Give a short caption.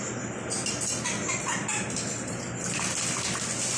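A small pet parrot bathing in its cage's water dish: short splashes and flicks of water.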